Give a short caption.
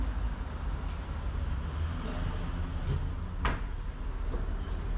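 Tram running along its track, heard from inside the car: a steady low rumble of motors and wheels.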